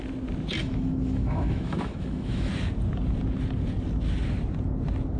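Wind buffeting the microphone as a steady low rumble, with a few sharp knocks about a half and one and a half seconds in.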